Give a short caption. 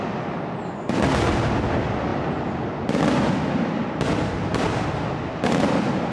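Daytime aerial fireworks.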